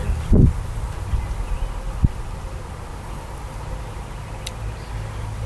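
A distant house alarm sounding as a faint steady tone. A short low thump comes under half a second in, and a single sharp click follows a little later.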